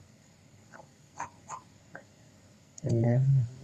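A few faint computer mouse clicks, about four spread over the first half, in an otherwise near-silent room; then a man's voice briefly, about three seconds in.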